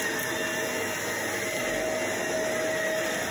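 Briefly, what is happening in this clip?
Shark upright vacuum cleaner running steadily as its head is pushed across thick carpet, a constant motor whine over a rush of suction.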